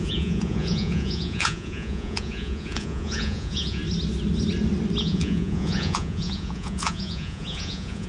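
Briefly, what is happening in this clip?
Hand wire cutters snipping copper wire salvaged from a TV: a handful of sharp single clicks spread out.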